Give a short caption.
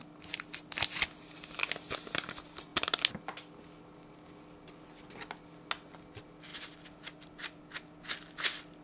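Plastic bag rustling and flour pouring into a glass mixing bowl, in three spells.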